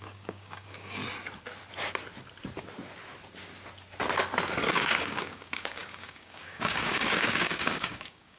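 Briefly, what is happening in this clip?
Crisp packet crinkling and rustling in several separate bursts.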